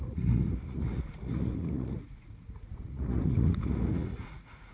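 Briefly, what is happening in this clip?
Skis sliding through chopped snow on a downhill run, with wind rushing over the camera's microphone.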